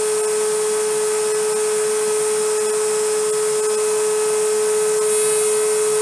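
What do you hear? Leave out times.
A steady hum at a single pitch over a faint hiss, unchanging throughout; no tool or handling sounds stand out.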